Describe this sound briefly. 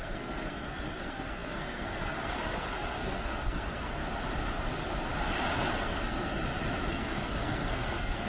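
Baltic Sea surf washing onto the beach as a steady rush.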